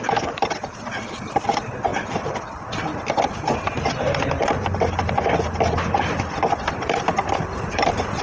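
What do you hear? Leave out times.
Steel ring spanner clinking and knocking against metal as a bolt on a truck's air dryer is worked by hand.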